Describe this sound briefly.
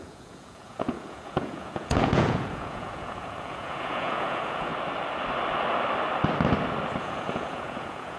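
Aerial fireworks shells bursting.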